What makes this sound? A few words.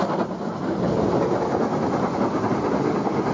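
steam train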